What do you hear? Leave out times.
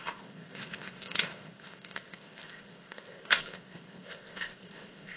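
Handling noise of a hard-shell drone case and a small plastic folding drone being lifted out and handled: scattered light clicks and rustles.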